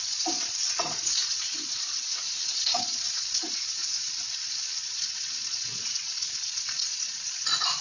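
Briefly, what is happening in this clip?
Chopped onions sizzling in hot oil with whole spices in a frying pan, stirred and scraped now and then with a spatula. The sizzle is loudest as the onions go in and eases off gradually.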